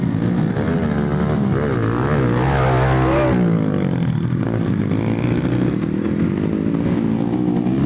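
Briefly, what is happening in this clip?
Motocross motorcycles racing on a dirt track, engines revving, the pitch climbing and dropping again and again as they accelerate and shift.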